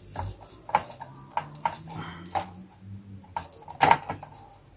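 Scattered small clicks and taps of tools working on a motherboard as a swollen electrolytic capacitor is desoldered and pulled off the board.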